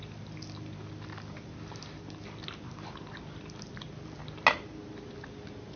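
Close-up chewing, with small wet mouth clicks, over the steady low hum of a lawn mower's motor in the background. About four and a half seconds in comes a single sharp click.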